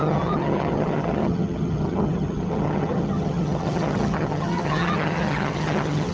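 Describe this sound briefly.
Towing motorboat's engine running in a steady drone.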